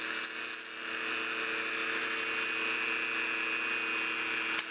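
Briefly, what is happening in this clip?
A Dremel rotary tool's abrasive cutoff wheel grinding through a steel rod turning in a Sherline mini lathe, with both motors running at a steady pitch.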